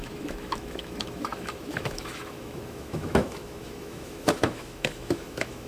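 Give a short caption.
Ladle working in a plastic tub of sliced onions and green chilies in soy sauce: liquid pouring, with irregular clinks and knocks of the ladle against the tub and the small serving bowls.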